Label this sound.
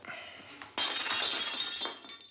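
glass breaking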